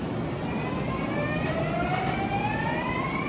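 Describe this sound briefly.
Electric commuter train pulling away.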